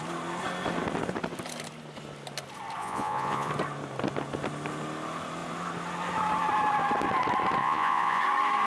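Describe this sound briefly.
Inside the cabin, a SOHC car engine revs up and down through an autocross course, with the tires squealing through the corners.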